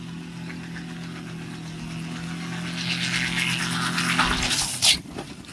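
Small light helicopter's engine and rotor running with a steady drone. Near the end the drone cuts off amid a few sharp impacts as the helicopter tips over and its rotor blades strike the ground.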